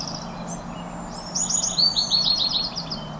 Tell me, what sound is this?
Soundscapes > Nature
Early morning birds 2
Early morning birds singing peacefully before the sun comes up! Sound was recorded on a iPhone14 pro max with a TX wireless mic.
Birds, Birdsong, Morning, Nature, Peaceful